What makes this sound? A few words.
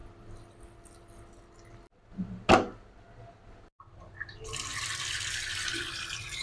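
running water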